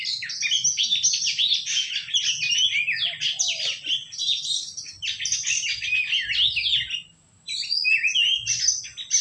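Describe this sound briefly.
Dense, continuous songbird chirping and warbling, many quick high notes tumbling over one another.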